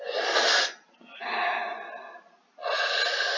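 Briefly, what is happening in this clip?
Someone chewing crunchy puffed snacks.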